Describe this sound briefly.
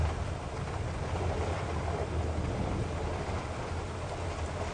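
Car driving in rain: a steady low rumble of the car on the road, with the hiss of rain and tyres on the wet surface over it.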